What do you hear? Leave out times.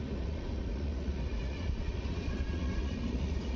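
Indian Railways passenger coaches rolling past on the track: a steady rumble of wheels on rails.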